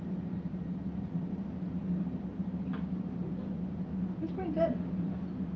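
Steady low hum of room noise, with a faint click about halfway through and a short murmured vocal sound near the end.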